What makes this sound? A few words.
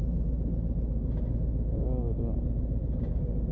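motorcycle engine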